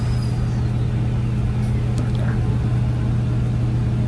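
A steady low hum with a few faint small clicks about two seconds in.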